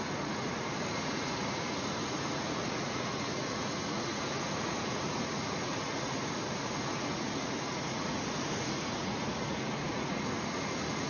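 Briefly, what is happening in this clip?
Steady, even roar of running machinery that holds level throughout, with no strokes, knocks or rhythm.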